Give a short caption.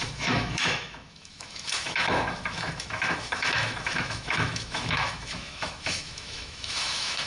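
Irregular metal clanks, knocks and scraping from hand tools and a C-frame ball joint press being set up and worked on a Dana 30 steering knuckle while new ball joints are fitted.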